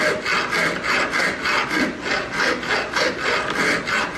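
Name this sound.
metal file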